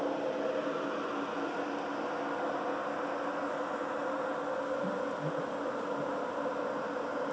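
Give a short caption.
Steady electrical hum of an MPP LV5048 off-grid inverter running under heavy load.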